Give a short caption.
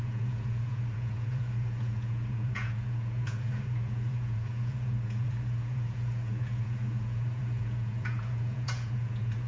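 A steady low hum from a running kitchen appliance.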